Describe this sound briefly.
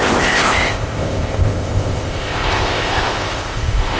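Ocean surf on a beach.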